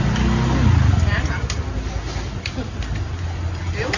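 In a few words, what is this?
motorbike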